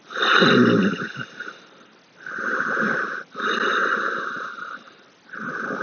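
A person breathing slowly and deeply in and out, with each breath clearly audible: about five long breaths of roughly a second each, separated by short pauses, in the steady rhythm of deliberate yoga breathing.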